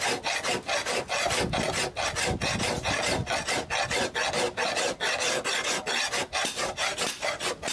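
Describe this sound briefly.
Angle grinder with an abrasive disc grinding a leaf-spring steel billhook blade: a steady grinding hiss with a faint whine.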